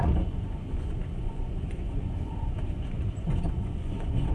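Passenger train carriage running along the rails, heard from inside the car: a steady low rumble with one sharp knock about a quarter of a second in.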